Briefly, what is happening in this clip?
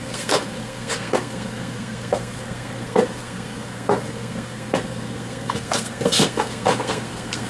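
A kitten pouncing and scampering on a carpeted floor while playing with a feather wand toy.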